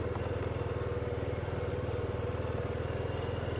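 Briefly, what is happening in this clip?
ATV engine running steadily at low trail speed, its pitch rising and falling a little, while pulling a small trailer loaded with gravel.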